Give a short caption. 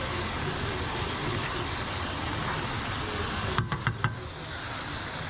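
Food frying in a hot pan, a steady sizzling hiss.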